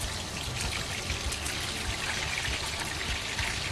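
Lamb tail fat sizzling steadily in a frying pan with fine crackles as it renders out its fat.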